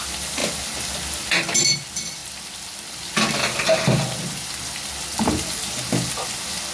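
Pieces of liver and sliced hot green chilli peppers frying in oil in a pan, a steady sizzle, broken by a few sharp knocks and scrapes; the loudest knocks come a little over a second in.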